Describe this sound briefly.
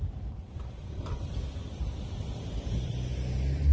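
A car approaching on a street.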